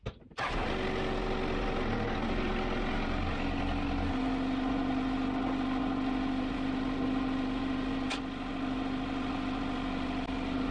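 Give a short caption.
Tractor diesel engine running steadily while the front loader lifts a heavy implement.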